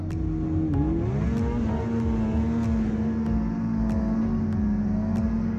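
Snowmobile engine running under throttle; its pitch drops about half a second in, then climbs back up and holds steady at high revs.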